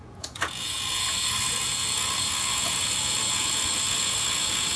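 Desktop PC switched on with a click about half a second in, its fans spinning up within a second to a loud, steady whir with a high hiss. Part of the noise is a fan catching a loose wire at the top of the case.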